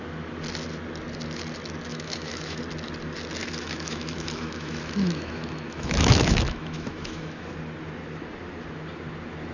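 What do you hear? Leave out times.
Clear plastic bag crinkling and rustling as a sneaker is handled and unwrapped from it.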